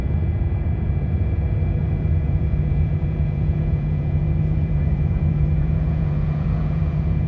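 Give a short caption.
City bus heard from inside while riding.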